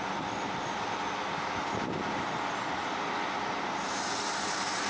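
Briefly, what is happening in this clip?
Diesel engines of Coach USA Shortline motor coaches idling and moving steadily.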